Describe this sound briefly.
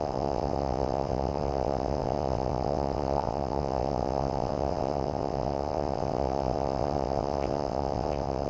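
Steady engine and airflow roar heard inside a light aircraft's cockpit on final approach to the runway, even and unbroken throughout.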